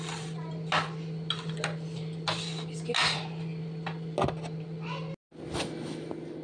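Crockery knocking and clinking on a table as a ceramic mug and tray are handled: about five sharp knocks, the loudest about three seconds in. Under it runs a steady low hum, which cuts out briefly about five and a half seconds in.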